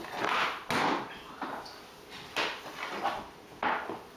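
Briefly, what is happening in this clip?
Hockey stick handling on a hardwood floor.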